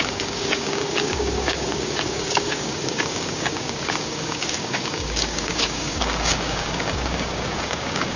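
Small wood fire crackling under a clay hearth: irregular sharp pops and snaps over a steady hiss.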